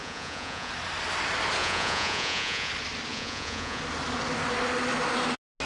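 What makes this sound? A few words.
vehicle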